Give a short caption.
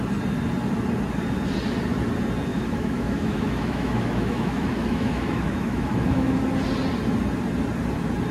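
Steady low mechanical hum and rumble of running equipment, unchanging throughout.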